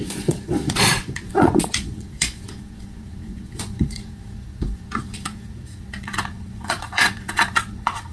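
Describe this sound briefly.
Handling and reassembly of a Sonoff S20 smart plug's white plastic casing: scattered clicks, taps and knocks of plastic parts being fitted together.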